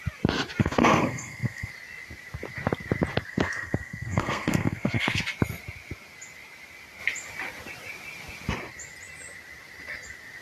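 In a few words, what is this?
clicks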